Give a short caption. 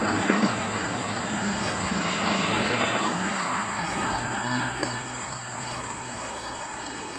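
Insects chirping outdoors.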